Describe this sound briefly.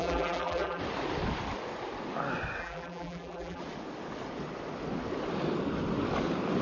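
Waves surging and washing over shoreline rocks, with wind buffeting the microphone.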